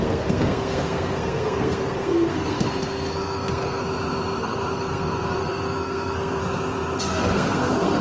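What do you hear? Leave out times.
R62 subway car running through a tunnel.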